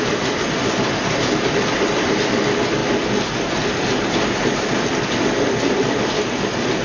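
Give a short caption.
Line-shaft-driven metal lathe running under power, with a steady mechanical clatter of flat belts, shafting and gears.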